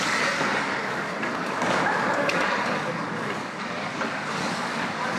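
Ice hockey rink game noise: a steady wash of spectator chatter and skates scraping the ice, with a couple of sharp clacks of sticks on the puck.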